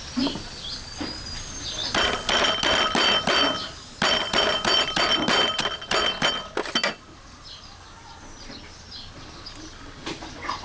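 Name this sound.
kitchen utensil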